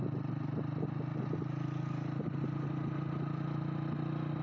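Motorcycle engine running at a steady speed, heard from on the bike as it is ridden along the road.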